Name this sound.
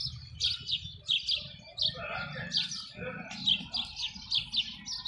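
bird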